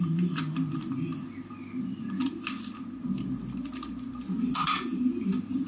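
Thin clear plastic chocolate tray clicking and crackling as it is handled, with a loud plastic clack about four and a half seconds in as it is set down on the table.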